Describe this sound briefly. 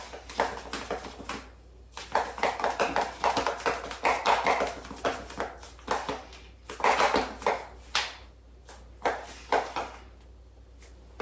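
Stiletto heels clicking sharply on a tile floor as someone walks back and forth, in runs of steps with short pauses between.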